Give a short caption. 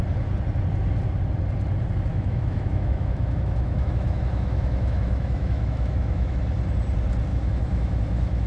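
Volvo VNL780 semi truck cruising on the highway: a steady low diesel engine drone with road and tyre noise.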